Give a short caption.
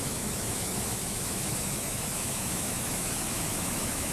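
Steady rush of a waterfall, an even hiss of falling water with no pauses.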